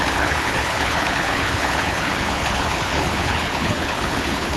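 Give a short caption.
Steady rumble and hiss of model trains running on a layout, their wheels running on the track.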